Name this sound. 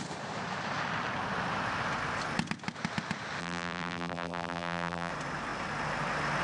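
machine gun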